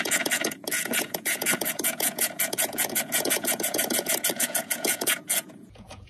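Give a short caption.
Hand ratchet clicking rapidly and evenly as it spins a socket to unscrew a loosened magnesium anode rod from a water heater.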